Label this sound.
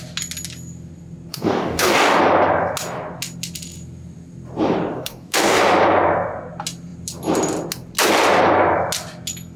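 pistol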